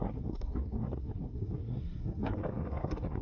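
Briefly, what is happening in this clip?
Strong wind buffeting the microphone.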